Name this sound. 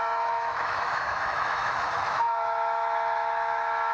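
train horn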